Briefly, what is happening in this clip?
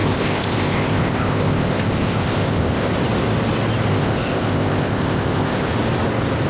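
Steady wind on the microphone and the wash of water, over a low steady drone from the ships' engines.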